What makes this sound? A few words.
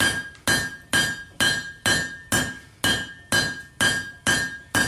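hammer on anvil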